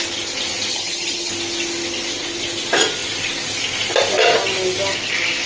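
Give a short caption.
Halved green gourds frying in hot oil in an iron wok.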